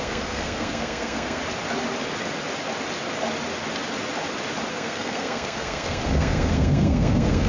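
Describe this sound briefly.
Steady rainfall hissing throughout, with rumbling thunder.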